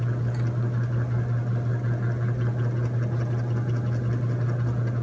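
Steady low hum of a running machine, unchanging, over a faint background hiss.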